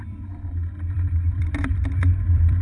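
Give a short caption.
Steady wind buffeting and rumble on a GoPro mounted on a moving golf cart, mixed with the cart's running noise and scattered clicks and rattles.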